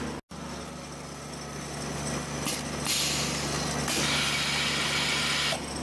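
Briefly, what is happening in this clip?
Fabric tape label screen printing machine running with a steady motor hum, broken by sharp clacks from its moving print mechanism and spells of hissing.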